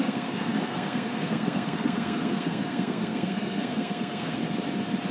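Steady mechanical hum with a thin constant high tone, unchanging throughout.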